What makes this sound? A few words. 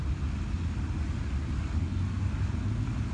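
engine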